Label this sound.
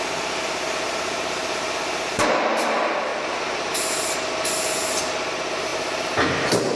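tyre inflator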